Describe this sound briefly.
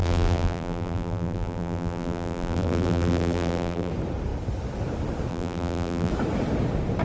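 Small waves washing and breaking in the shallows, with wind on the microphone.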